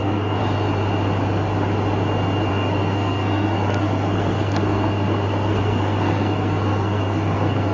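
Steady low electrical hum with an even hiss and a faint high whine, unchanging throughout, with a few faint ticks.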